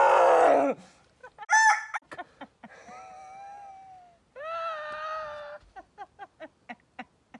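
A man yells in pain right after a wax strip is torn off his skin, loud and strained for about a second. It breaks into laughter: drawn-out laughing wails, then a run of short laughs at about four a second.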